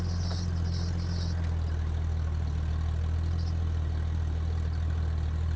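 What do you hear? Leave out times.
A 4x4's engine running as it drives along a dirt track.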